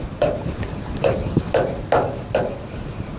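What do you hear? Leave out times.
Chalk writing on a chalkboard: a series of irregular short taps and scrapes as letters are formed.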